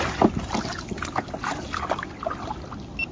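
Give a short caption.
Shallow water splashing and sloshing as a person wades beside a kayak and pushes it off the shore.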